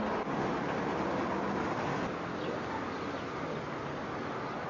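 Steady road and traffic noise, an even rushing hiss, cut off abruptly about half a second in and stepping down again a little after two seconds.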